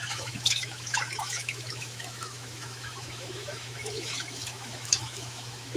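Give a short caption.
Water splashing and dribbling as a black plastic basin is scooped through shallow water on a tiled tank floor.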